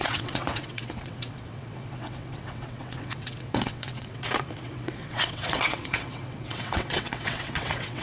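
Paper banknotes rustling as they are handled and slid into a clear plastic binder pocket, with crinkling of the vinyl sleeve and a few small taps. Quiet and intermittent, with a faint steady hum underneath.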